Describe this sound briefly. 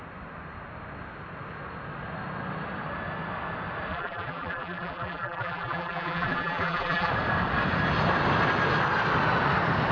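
Boeing 747-400 airliner on final approach, its four General Electric CF6 turbofan engines running.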